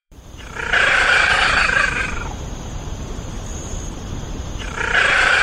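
Leopard cat calling twice, about four seconds apart: a drawn-out call of about a second and a half about a second in, and another near the end.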